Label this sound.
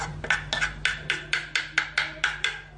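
saucepan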